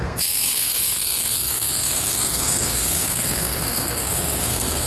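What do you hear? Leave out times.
Water spraying from a nozzle.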